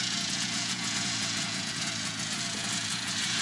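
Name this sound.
snowmobile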